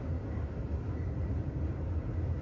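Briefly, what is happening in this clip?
Tram running along its rails, heard from aboard: a steady low rumble.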